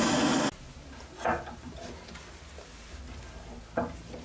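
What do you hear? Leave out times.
Gas blowtorch flame roaring steadily while it heats the rusted joint of a cleaver head. It cuts off suddenly.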